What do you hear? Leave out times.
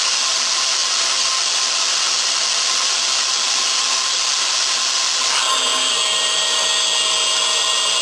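A motor-driven machine running loudly and steadily, with several steady whine tones over a hiss.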